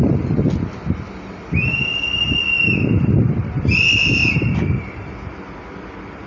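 A railway staff whistle blown twice: a steady high blast of a little over a second, then a shorter, louder one. It is the departure signal for the train at the platform. Wind rumbles on the microphone.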